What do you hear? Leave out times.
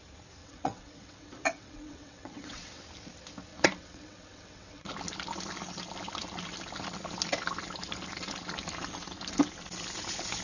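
Chicken curry cooking in a pan, a steady soft bubbling and sizzling.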